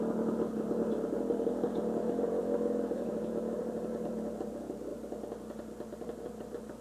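Yamaha YZ dirt bike engine running out of sight, fading as the bike moves away, then growing louder again near the end.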